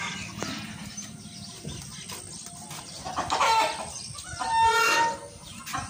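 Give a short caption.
Farmyard poultry calling: several separate calls and clucks.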